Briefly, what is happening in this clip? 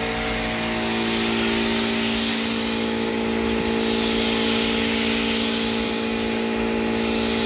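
Gravity-feed paint spray gun hissing steadily as it sprays a car.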